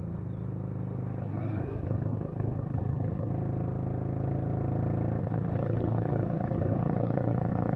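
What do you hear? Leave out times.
Engine of the moving vehicle carrying the camera, running steadily at cruising speed with road and wind noise.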